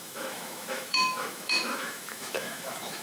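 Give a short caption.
Alaskan Malamute licking a Maine Coon cat's head: faint, wet smacking and lapping.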